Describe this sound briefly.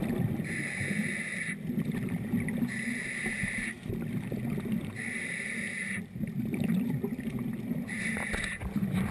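Scuba diver breathing through a regulator, heard through the camera's underwater housing: each inhale draws a hiss from the regulator, and each exhale releases a rumble of bubbles.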